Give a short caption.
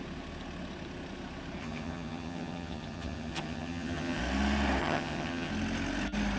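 Mahindra Alturas G4's 2.2-litre four-cylinder diesel engine running at low revs as the SUV crawls off-road, with a few sharp clicks.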